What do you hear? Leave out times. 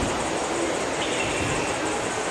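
Insects calling in a dense tropical planting.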